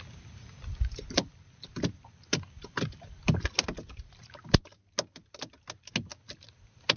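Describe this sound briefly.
Small wooden boat on calm water: water lapping at the hull.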